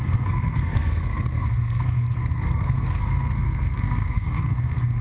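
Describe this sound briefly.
Super late model race car's V8 engine running steadily at low revs as the car rolls slowly off the track into the pits, heard from inside the cockpit as a constant deep rumble with no revving.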